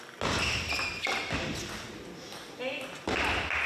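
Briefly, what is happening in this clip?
Table tennis rally.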